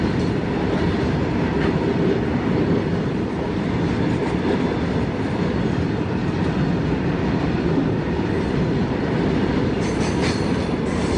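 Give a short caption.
Tank wagons of a long freight train rolling past close by: a loud, steady rumble and rattle of steel wheels on the rails.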